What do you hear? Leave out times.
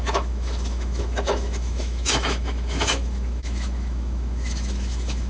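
A handful of short scratching strokes on the wooden saw handle.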